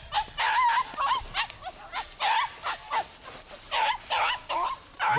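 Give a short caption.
A pack of beagles giving tongue on a rabbit's track: many short barks in a quick, irregular string, some bending in pitch.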